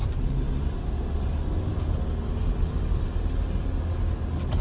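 Car driving on a city street, heard from inside through a dash cam: a loud, steady low rumble of engine and road noise that cuts in suddenly at the start.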